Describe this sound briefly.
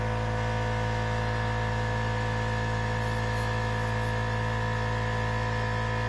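Electric air compressor running at a steady pitch, a constant motor hum with a whine over it.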